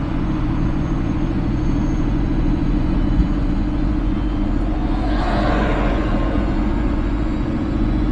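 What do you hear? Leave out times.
Heavy-truck diesel engine of a Peterbilt 389 running at low speed, heard from the cab, its note rising and falling.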